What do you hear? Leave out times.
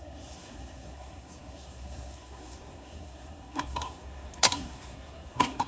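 A silicone spatula stirring a butter-and-flour roux in a stainless-steel pan, with a quick run of sharp taps against the pan.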